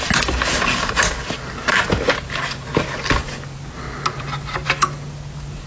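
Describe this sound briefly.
A few faint, sharp clicks and taps from a plastic pry tool being handled against a speaker's plastic front baffle.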